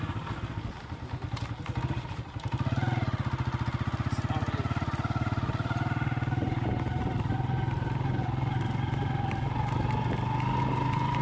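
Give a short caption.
Motorcycle engine running as the bike is ridden along a rough lane.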